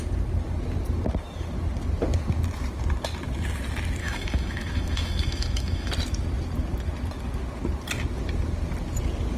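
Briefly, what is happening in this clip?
Hand-held citrus press squeezing lime halves over a glass bowl: scattered quiet clicks and taps of the press.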